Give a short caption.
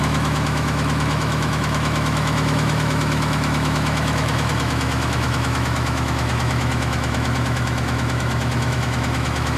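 Heden 840 forklift engine idling steadily, with a knocking edge.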